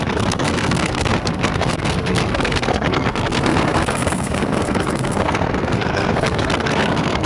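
Heavy wind buffeting on the microphone over the steady run of a speedboat's engine and rushing water as the boat travels at speed.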